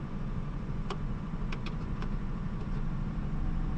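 Plymouth Valiant engine idling steadily, heard from inside the cabin. Several sharp clicks from dashboard switches being worked fall in the first two seconds or so.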